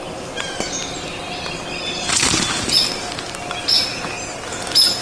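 Three loud bursts of rustling or flapping, the first about two and a half seconds in and two more near the end, over songbirds chirping.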